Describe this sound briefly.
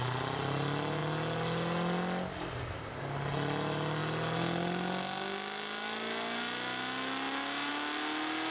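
Fuel-injected Datsun 240Z engine making a full-throttle pull on a chassis dynamometer. It revs up through three short gears, dropping at each shift.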